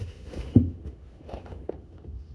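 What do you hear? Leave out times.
Canvas bags and small items handled on a tabletop: soft cloth rustling, with a few light knocks as things are picked up and set down.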